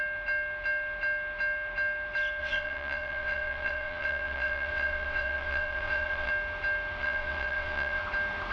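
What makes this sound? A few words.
crossing bell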